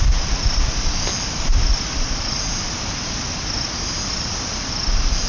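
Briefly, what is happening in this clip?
Insects chirping steadily in a high-pitched, pulsing chorus.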